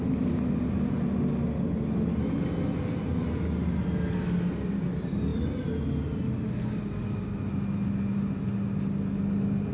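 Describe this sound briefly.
Alexander Dennis Enviro300 single-deck bus running at road speed, heard from a passenger seat inside the saloon: the diesel engine's steady note over tyre and road noise, with occasional small knocks and rattles.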